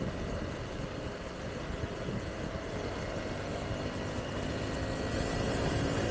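Honda Bros 160's single-cylinder engine running at road speed, with wind buffeting the microphone; the sound grows gradually louder.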